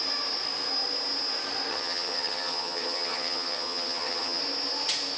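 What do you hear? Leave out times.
MT100 13D high-speed CNC wire flattening machine running, its rolls flattening wire: a steady high-pitched whine over a lower hum, with a few sharp clicks.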